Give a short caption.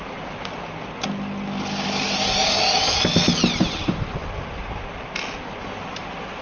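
Power drill with a Phillips driver bit running in two short bursts, driving screws into plywood.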